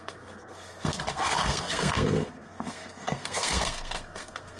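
Rustling and crinkling of a plastic blister pack being dug out of a box and handled, with a few sharp clicks. It comes in two spells, one about a second in and a shorter one past the three-second mark.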